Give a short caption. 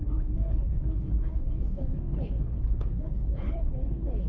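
Steady low rumble of a car's engine and road noise inside the cabin while driving.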